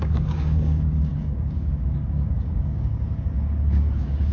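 Car engine idling, a steady low hum heard from inside the parked car's cabin, with a few light clicks near the start.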